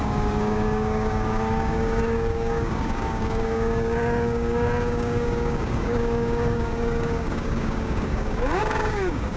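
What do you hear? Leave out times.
Suzuki GSX-R 1000 inline-four engine running at high revs on the move, with steady wind rush on the microphone.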